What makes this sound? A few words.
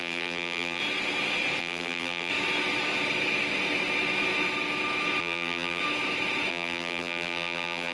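CNC machine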